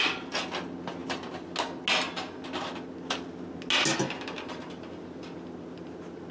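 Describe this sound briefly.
Stainless steel wire mesh rattling and scraping against a metal paint can as the sheet is rolled into a tube and pushed down inside: irregular sharp metallic clicks and clatter.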